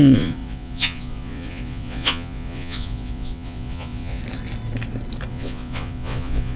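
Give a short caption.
A person biting into a cheeseburger and chewing it, with wet mouth sounds and scattered sharp clicks.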